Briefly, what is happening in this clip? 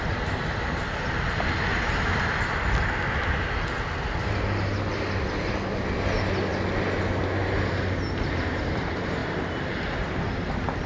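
Distant jet noise from an Airbus A350's two Rolls-Royce Trent XWB engines as the airliner climbs after takeoff: a steady rumbling hiss that slowly fades.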